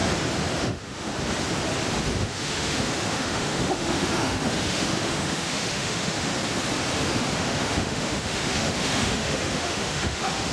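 Typhoon-force wind with driving rain: a loud, steady rushing noise that dips briefly about half a second in.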